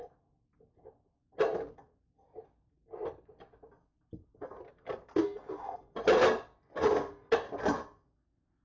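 Dishes clattering as they are pulled out of a dish rack: a plastic colander and a ceramic bowl knocking against other dishware in a string of irregular knocks and rattles, loudest over the last few seconds.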